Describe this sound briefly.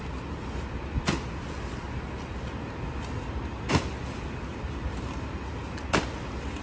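A DSNY rear-loading garbage truck idling steadily.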